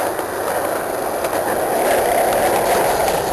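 Skateboard wheels rolling on concrete: a steady rumble that grows a little louder in the second half as the board comes in.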